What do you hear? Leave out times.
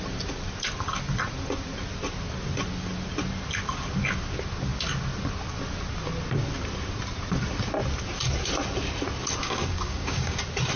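Close-miked eating sounds: fingers picking at a fried fish on aluminium foil, with small crinkles and clicks, mixed with chewing and mouth smacks.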